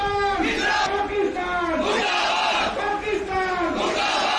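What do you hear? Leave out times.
A crowd of protesters shouting slogans together: a rhythmic string of short, loud shouts, repeated again and again.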